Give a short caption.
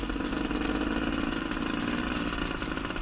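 Dirt bike engine running as the bike is ridden along a sandy trail, its pitch rising and falling as the rider works the throttle, with wind rumbling on the helmet-mounted microphone.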